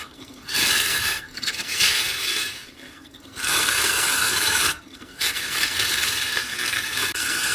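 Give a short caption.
Turning tool cutting into a spinning wood block on a lathe: a continuous scraping hiss, broken by many short breaks.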